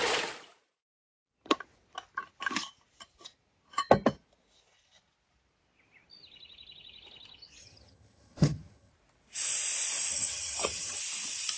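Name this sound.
stream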